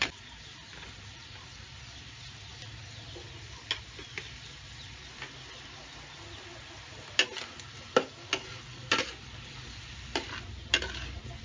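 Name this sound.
stir-fry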